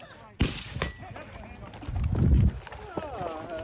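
Two rifle shots from a 12.5-inch AR-15 about half a second apart, the first the louder, the second followed by a brief thin ringing tone. Voices are heard faintly near the end.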